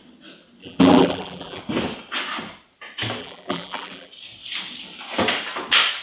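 A cardboard shoebox knocks down onto a table about a second in. The lid is then handled and the tissue paper inside is rustled, in a string of short scrapes and crinkles.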